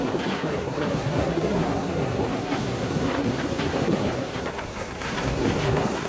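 Storm wind buffeting the camera's microphone, loud and rising and falling, over the wash of heavy surf.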